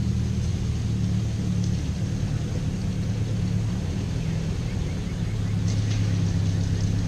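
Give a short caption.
Old Ford farm tractor's engine running steadily under work, its low note rising and falling slightly in level.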